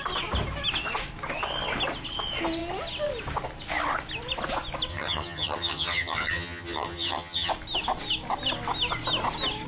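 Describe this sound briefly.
A flock of native chicken hens clucking while chicks peep continuously in many short, high, falling calls. Many sharp ticks run through it, beaks pecking feed off concrete.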